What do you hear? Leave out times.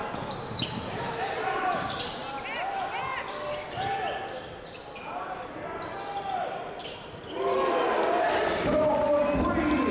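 Basketball dribbling on a gym floor under the chatter of an indoor crowd.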